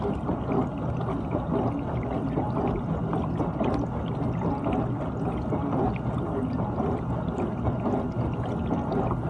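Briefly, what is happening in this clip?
GE dishwasher running its wash cycle: a steady rush of water spraying and sloshing inside the tub.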